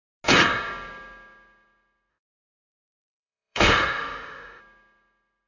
Steel Spring Bear Trap
Hard Hit metallic bear spring trap clamps shut
Close, Shut, Trap, Bear